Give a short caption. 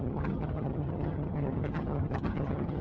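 Open WWII-style military Jeep driving along a lane: engine running under load with wind and road noise, and frequent short knocks and rattles from the bodywork over the rough surface.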